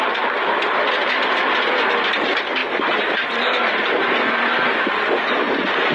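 BMW E36 325i rally car heard from inside its stripped cabin while being driven on a stage: a loud, steady mix of straight-six engine and road noise, full of quick clicks and rattles. A few brief steady engine tones come through near the middle and again near the end.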